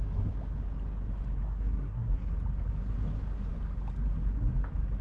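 Loud wind on the microphone over the wash of small waves on choppy water, heard aboard a sailing yacht underway.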